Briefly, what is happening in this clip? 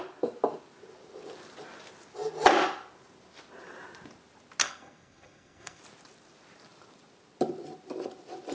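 Knocks and clunks of an artificial Christmas tree's sections being handled and fitted together, with rustling of its stiff frosted branches. A few sharp knocks come early.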